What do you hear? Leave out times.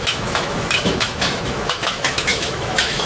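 Metal wok spatula repeatedly clanking and scraping against a wok as noodles are stir-fried, in quick irregular strikes over a steady hiss of frying.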